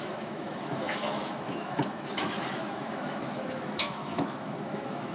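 Cleaver chopping soft striped meat on a wooden chopping block: a handful of irregular sharp chops, the loudest about three and a half seconds in, over a faint steady hum.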